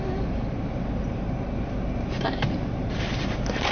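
Steady low rumble of a car heard from inside its cabin, with a short spoken word a couple of seconds in.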